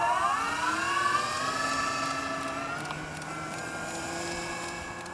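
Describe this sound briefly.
Super Dimona 2400 RC model airplane's motor and propeller throttled up for the takeoff run.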